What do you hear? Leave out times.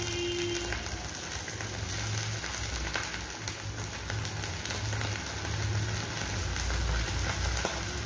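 Chopped kharkol (chamghas) leaves and stalks sizzling steadily in hot mustard oil in a frying pan.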